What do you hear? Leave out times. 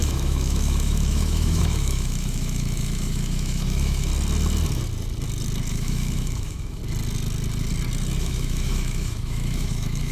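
Two-wheel-drive motorcycle's engine running steadily under load as it pushes through snow, its note dipping briefly a few times.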